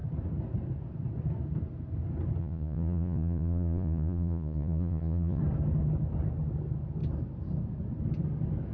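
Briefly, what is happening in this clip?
Passenger train running along the track, heard from inside the carriage: a steady low rumble with a humming drone and a few faint clicks.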